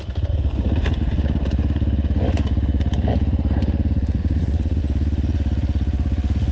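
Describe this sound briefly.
Enduro motorcycle engine running steadily while riding, with a few brief rises and falls in engine speed, over clattering and crunching from rough ground.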